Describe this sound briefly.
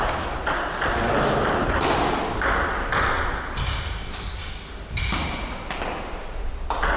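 Table tennis ball being struck by the bats and bouncing on the table during rallies.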